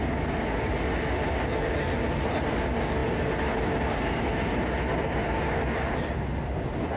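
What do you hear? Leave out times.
Inside the carriage of a Class 319 electric multiple unit running at speed: a steady rumble of wheels on rail and running noise.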